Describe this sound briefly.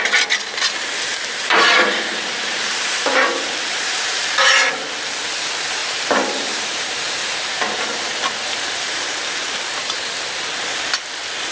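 Chicken strips sizzling on a hot steel Blackstone flat-top griddle while two metal spatulas scrape under them and toss them. About a dozen short scrapes come at irregular intervals over the steady sizzle.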